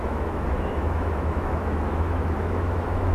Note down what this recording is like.
City noises captured from the viewpoint above so-called stairs to nowhere.